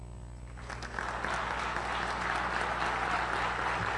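Audience applauding: a brief hush, then clapping that starts about half a second in and builds to a steady round of applause.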